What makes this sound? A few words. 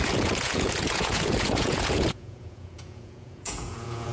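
wind and rain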